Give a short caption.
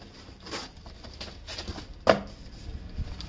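Cardboard box being torn apart and handled: irregular crackles and rips.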